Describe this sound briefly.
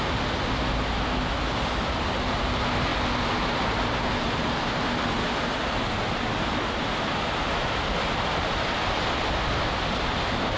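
Heavy summer rain falling steadily, a dense even hiss.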